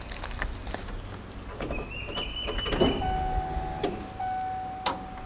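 Clicks and knocks of the van's door and ignition key being worked, with a high tone held for about a second near the middle, then a steady tone from about halfway that runs on with small breaks.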